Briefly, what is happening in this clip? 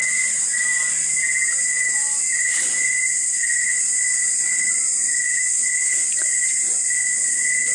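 Night insects such as crickets calling steadily: a continuous high chorus with an unbroken, slightly pulsing trill beneath it.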